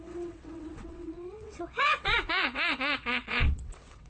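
A child laughing hard: a quick run of about seven loud, evenly spaced bursts starting about two seconds in, after a quieter stretch of the child's voice.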